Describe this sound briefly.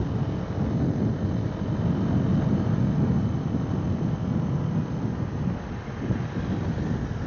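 Suzuki motorcycle cruising on the road: a steady engine drone mixed with wind buffeting on the microphone.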